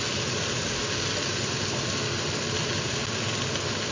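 Steady sizzling hiss of spiced pumpkin pieces frying in a saucepan on a gas hob.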